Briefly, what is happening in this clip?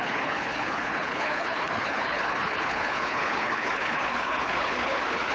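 Tatra T6A5 tram running on street track, with wheel and motor noise over a steady street background and people talking nearby.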